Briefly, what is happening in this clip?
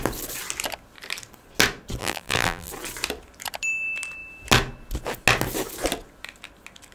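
Big felt-tip markers scribbling across paper in short scratchy strokes.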